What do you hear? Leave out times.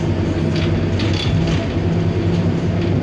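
Cabin noise inside an Iveco Euromidi low-entry city bus on the move: a steady low diesel drone, with short rattles and clicks from the body and fittings.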